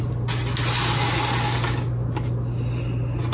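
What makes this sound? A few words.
spice shaker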